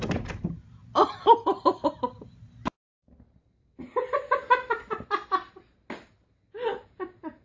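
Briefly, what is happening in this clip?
A person laughing in quick, high-pitched bursts, in two spells with a short gap between them.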